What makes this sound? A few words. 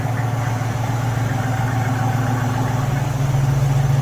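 car engine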